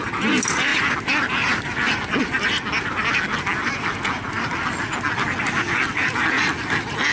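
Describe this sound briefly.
A large flock of laying ducks quacking together, many overlapping calls in a continuous clamour.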